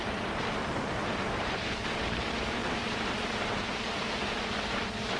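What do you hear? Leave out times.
Motor and propeller of a camera-carrying radio-controlled aircraft droning steadily in flight, its pitch sinking slowly, under heavy wind rush on the microphone.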